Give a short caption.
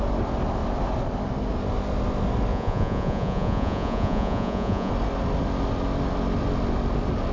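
Motorcycle engine running at road speed on an expressway, its note drifting up and down a little with the throttle, over a steady rush of wind and road noise.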